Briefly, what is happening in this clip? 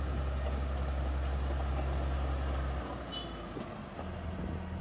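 Heavy diesel engine of a Komatsu motor grader running with a deep steady drone.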